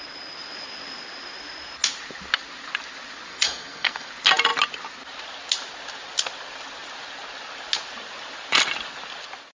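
Dry wooden sticks cracking and snapping as they are broken and handled: about a dozen sharp, irregular cracks, some in quick clusters, over the steady hiss of running stream water.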